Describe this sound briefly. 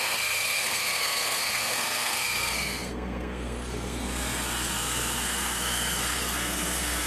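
Steady power-saw noise as the concrete floor joint is recut through the cured spall repair.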